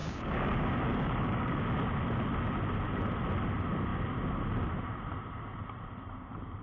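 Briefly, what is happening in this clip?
Onboard sound of a single-cylinder motorcycle at speed: heavy wind rush over engine noise.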